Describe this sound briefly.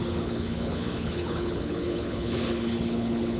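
Hydraulic power unit of a scrap metal baler running: its electric motors and hydraulic pumps give a steady hum with two held tones over a mechanical noise.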